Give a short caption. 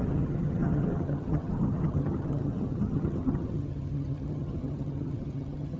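A thunderclap. A low rumble builds.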